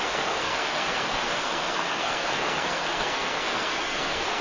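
Steady rush of a river flowing over rocks, an even hiss with no changes.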